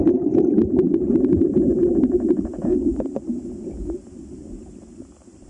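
Muffled underwater rumbling and bubbling of water moving around a submerged microphone, with scattered small clicks. It drops to a much quieter level about four seconds in.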